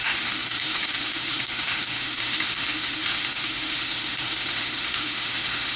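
Salmon fillets searing in a hot non-stick frying pan: a steady sizzle with frequent small crackles and pops.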